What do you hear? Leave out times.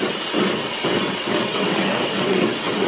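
Electric hand mixer running steadily with a high whine, its beaters whipping chantilly cream powder into cold milk in a bowl.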